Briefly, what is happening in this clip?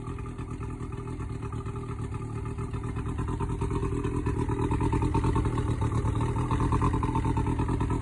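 Evinrude 60 hp two-stroke outboard motor running with its cowling off.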